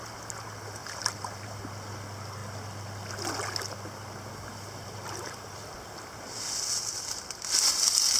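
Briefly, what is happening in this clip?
Creek water running steadily while a heavy magnet on a rope splashes in and is dragged back through the shallow, rocky water.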